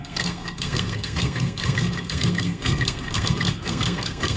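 Domestic straight-stitch sewing machine stitching through cloth, a fast, even clatter of needle strokes that starts just after the beginning. It is a test seam after the machine's needle and link were reset to stop the link catching on the shuttle hook.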